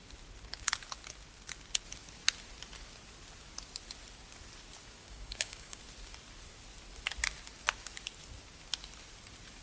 Sound effects > Natural elements and explosions
dripping rain hitting leaves 2
Dripping rain in forest hitting leaves. Sounds like a fire. Location: Poland Time: November 2025 Recorder: Zoom H6 - SGH-6 Shotgun Mic Capsule
ambience, autumn, dripping, drumming, fire, forest, leaves, rain, rustle